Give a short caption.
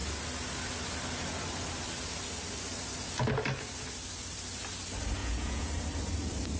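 Steady hiss of an old film soundtrack.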